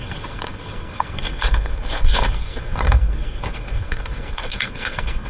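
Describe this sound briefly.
Small plastic clicks and taps at irregular intervals as hands handle halogen headlight bulbs and their plastic bases.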